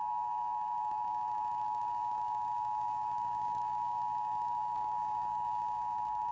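Emergency Broadcast System Attention Signal: the steady two-tone alert (853 and 960 Hz sine tones sounded together), held unbroken as part of a broadcast EBS test.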